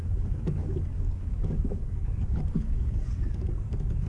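Wind buffeting the microphone in a low, steady rumble, with choppy water slapping irregularly against a small fishing boat's hull.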